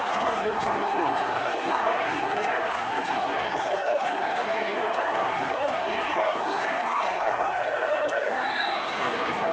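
Many voices talking and calling out at once, a steady crowd din in a gymnasium, with a few faint knocks.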